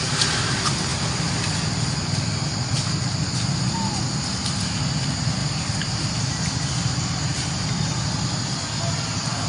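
Steady high-pitched drone of an insect chorus, over a low background hum, with a few faint ticks near the start.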